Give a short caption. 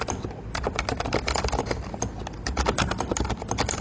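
Typing on an HHKB Hybrid keyboard with Topre electrostatic-capacitive switches.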